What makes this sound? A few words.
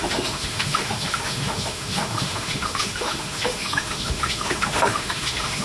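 insects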